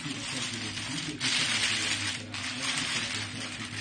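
Thin plastic protective bag rustling and crinkling as it is pulled off a computer monitor, getting louder about one and a half seconds in, over a low steady hum.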